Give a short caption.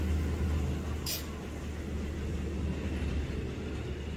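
Steam-hauled excursion train running: a steady low rumble.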